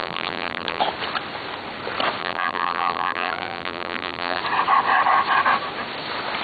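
Dog breathing in quick, rapid puffs in two bursts of about a second each, the first about two seconds in and the second about four seconds in.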